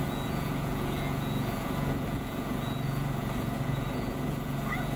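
225 hp Johnson outboard motor running at a steady cruising speed, a low even drone that does not change in pitch.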